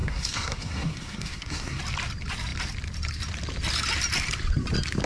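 Small water sounds at a kayak: trickling and light lapping against the hull, with a few faint knocks.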